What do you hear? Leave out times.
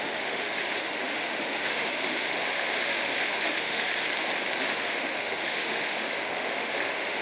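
Thermal spring geyser sending up a continuous spout of boiling water: a steady rushing and splashing.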